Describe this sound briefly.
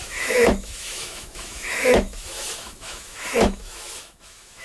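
Hand-pumped vacuum oil extractor being worked.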